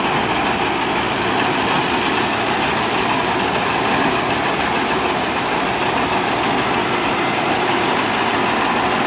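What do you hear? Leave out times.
Mahindra Arjun Novo combine harvester running close by as it cuts and threshes paddy: a steady mechanical noise of engine and threshing machinery under load.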